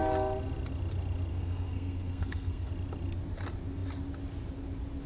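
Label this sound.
train horn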